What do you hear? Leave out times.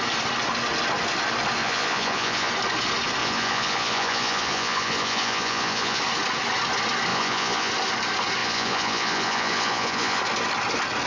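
Tractor engine running steadily while driving a PTO-powered stone crusher through stony ground.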